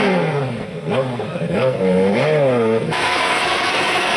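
Motorcycle engine revs falling from high, then several quick throttle blips that rise and fall. About three seconds in, an abrupt change to a loud motorcycle engine held at high revs.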